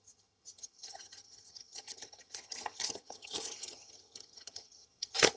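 Clear plastic shrink wrap being torn and peeled off a product box by hand, crinkling and crackling irregularly, with one sharp, much louder crackle near the end.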